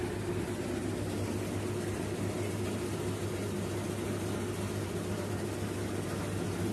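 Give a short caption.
Massey Ferguson 241 DI tractor's diesel engine driving a threshing machine threshing fenugreek: a steady machine drone at an even pitch.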